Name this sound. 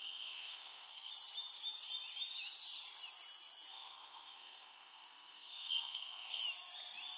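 parrot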